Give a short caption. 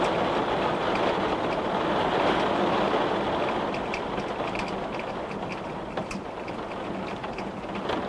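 Heavy rain falling on a glass pane.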